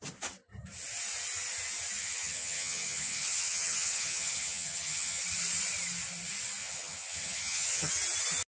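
A handheld rotary tool with a felt polishing wheel runs at high speed with a steady, high-pitched whine, used to polish a circular saw armature's commutator with polishing compound. A couple of knocks come just before it starts, and it cuts off suddenly near the end.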